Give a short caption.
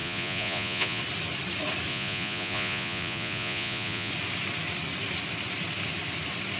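Banana blossom and long beans stir-fried in a nonstick wok over a gas flame: a steady frying hiss.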